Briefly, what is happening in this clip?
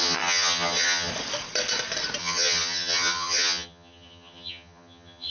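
Kitchen cooking clatter: utensils knocking and clinking against pots, pans and dishes in many quick sharp strikes over a hiss.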